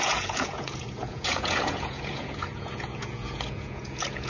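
Water sloshing and trickling in a basin as a batch of plastic hydroponic planting cups is swished around and rinsed by hand, with a few light clacks of the cups knocking together.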